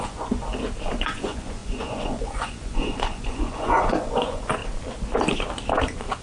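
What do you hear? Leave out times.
Biting into and chewing crisp croffles (croissant-dough waffles): a dense, irregular series of crunches and mouth sounds.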